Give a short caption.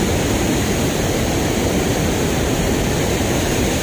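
Steady rushing of turbulent water churning white below a dam's outflow.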